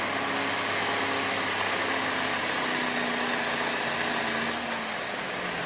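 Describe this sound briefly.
International Harvester four-wheel-drive farm tractor's diesel engine working hard pulling a weight-transfer sled, its note sagging slowly as the load builds.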